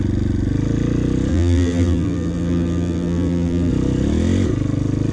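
Dirt bike engine running under load, its pitch climbing twice, about one and a half seconds in and again near the end, each time falling off sharply at a gear change. The shifts are made while the throttle is still held on, a common beginner mistake.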